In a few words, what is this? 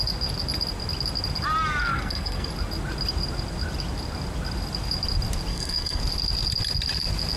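crow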